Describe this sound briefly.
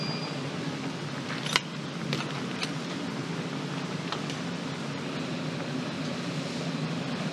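Seafood broth boiling hard in a steel tray over a burner: a steady rushing bubble. Metal tongs clink and knock against the tray and shells now and then.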